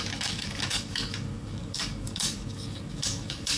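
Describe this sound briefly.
Hard 3D-printed plastic parts of a toy ping pong ball gun being handled and fitted together: irregular clicks, knocks and rattles.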